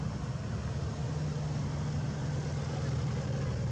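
Car engine running close by with road noise, a steady low hum.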